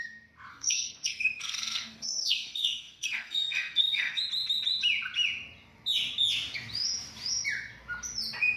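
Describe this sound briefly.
Chopi blackbirds (pássaro-preto) singing.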